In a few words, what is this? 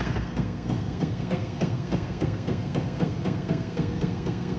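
metal tool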